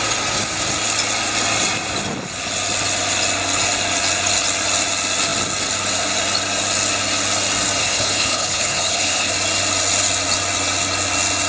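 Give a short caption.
Diesel engines of Caterpillar wheel-tractor scrapers running steadily as they work the dirt: a steady low engine drone under a broad even hiss.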